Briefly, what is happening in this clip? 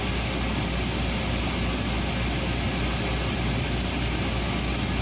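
Steady machine hum and hiss of a CO2 laser engraver at work, burning the powder coating off a metal ammo can.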